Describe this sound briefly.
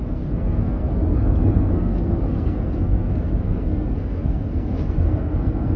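Road noise inside a moving car's cabin: a steady low rumble of engine and tyres.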